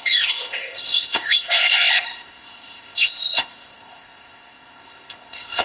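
Pet parakeets giving shrill chirps and a fast warbling call in the first two seconds, then a short harsh squawk, with a few light clicks near the end as they tug at a beaded rope toy.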